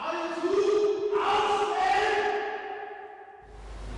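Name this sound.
man shouting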